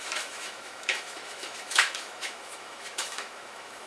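Plastic disc case and its paper cover sleeve being handled: faint rustling with a few light clicks, the clearest about two seconds in.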